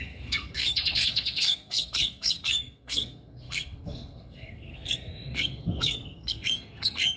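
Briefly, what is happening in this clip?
Male Javan myna (jalak kebo) singing: fast runs of sharp clicking and chattering notes mixed with harsh squawks and whistled phrases.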